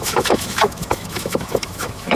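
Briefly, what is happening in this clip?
Gloved hands kneading and pressing raw minced-meat mixture in a stainless steel bowl: irregular wet squishes and slaps.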